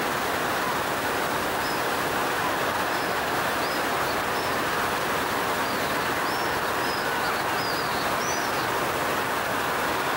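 Steady wash of calm sea waves on the shore, with a small bird giving a string of short, high chirps through the middle.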